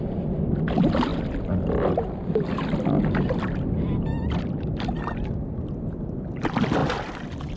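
Water splashing and sloshing beside a plastic kayak as a hooked fish is played and brought alongside, with a few sharper splashes scattered through.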